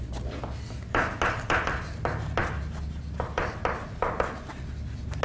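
Chalk writing on a blackboard: a series of short taps and scrapes, about two a second, as a word is chalked up.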